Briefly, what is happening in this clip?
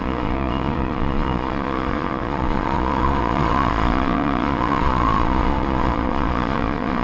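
Motorcycle engine running at a steady cruise, heard from the bike itself, with wind noise on the microphone.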